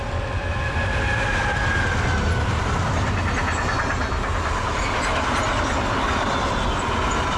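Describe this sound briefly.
A train passing close by.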